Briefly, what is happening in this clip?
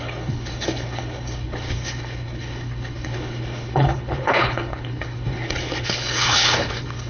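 Trading-card packs and cards being handled on a tabletop.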